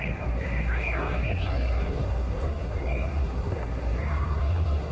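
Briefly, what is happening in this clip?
Birds singing: a run of short chirping, warbling phrases, with a low steady rumble beneath.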